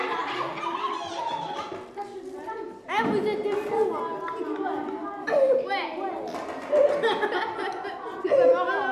Saint-Maurice-lès-Charencey, France - Cantine de l'école
Ambiance à la cantine de l'école de Saint Maurice les Charencey, Zoom H6, micros Neumann
7 February 2014, 12:00